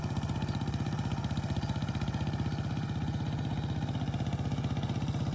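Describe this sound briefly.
Small single-cylinder engine of a kuliglig hand tractor running steadily.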